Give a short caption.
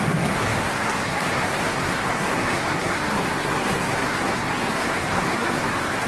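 Audience applauding steadily, the clapping even and unbroken.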